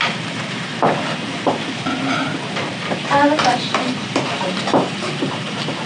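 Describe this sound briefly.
Chicken frying in a pan with a steady sizzle, broken by several sharp clicks and knocks of utensils.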